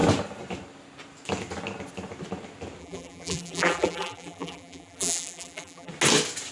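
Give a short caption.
Kitchen knife halving oranges on a cutting board.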